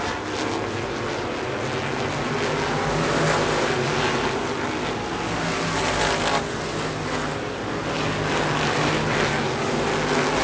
Hudson Speedway - Supermodified Feature Race
The feature race for the 18 SMAC 350 Supermodifieds. Since they have to be push started it takes awhile for the race to actually start.